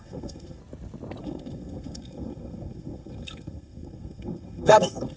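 Shallow seawater sloshing around an arm pushed down into a hole in the seabed, with a steady low rumble and many small scattered clicks. A sharp knock comes right at the start.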